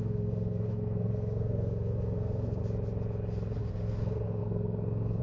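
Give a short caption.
Yamaha R7 engine running through a TOCE full-system exhaust at fairly steady revs. The pitch steps abruptly a few times.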